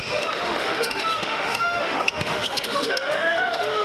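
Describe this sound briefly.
Live game sound in a basketball gym: a basketball being dribbled and bouncing on the hardwood court, with sharp knocks throughout, under continuous indistinct crowd and player voices that echo in the large hall. A few short high-pitched squeaks come through now and then.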